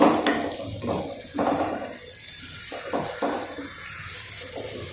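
A spatula stirring tinda (Indian round gourds) through a thick masala gravy in a nonstick kadai: a run of short, irregular stirring strokes, softer in the second half.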